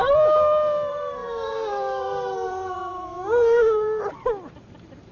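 A dog howling: one long howl that sinks slowly in pitch, lifts again near the end and breaks off, followed by a brief second cry.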